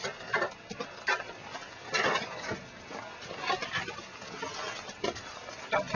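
Stoking the firebox of a wood-burning kiln: irregular knocks, scrapes and clatter of wood and a long metal rod at the fire, the loudest knock about five and a half seconds in.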